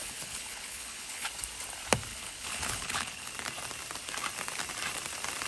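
Light rain pattering, with scattered drops ticking throughout and one louder knock about one and a half seconds in.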